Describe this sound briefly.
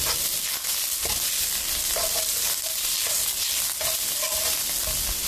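Diced onions sizzling in oil in a metal wok as they are stir-fried until fragrant. A metal spatula scrapes and clinks against the wok.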